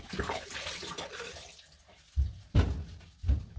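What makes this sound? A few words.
water tap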